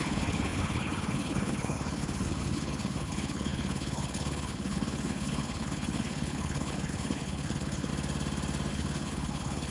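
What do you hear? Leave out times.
Gasoline engine of a Woodland Mills portable bandsaw sawmill running steadily.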